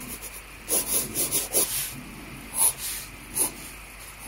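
Graphite pencil sketching on lined notepad paper: a handful of faint, short scratching strokes, spaced roughly a second apart.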